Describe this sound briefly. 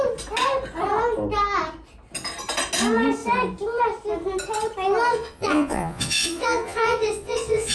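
Cutlery clinking against plates and dishes as people eat at a dinner table.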